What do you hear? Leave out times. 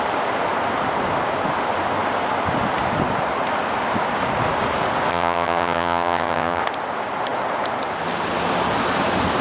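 River water rushing over a shallow riffle.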